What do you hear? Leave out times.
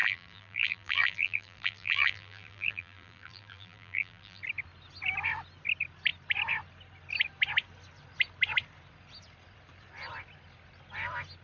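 Common quail calling over and over: short, sharp notes in quick runs, with short pauses between the runs.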